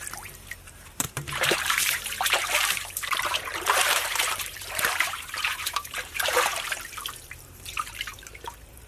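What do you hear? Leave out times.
Raw chicken pieces being washed by hand in a large aluminium pot of water: irregular splashing and sloshing as hands stir and rub the meat, with water trickling between the splashes.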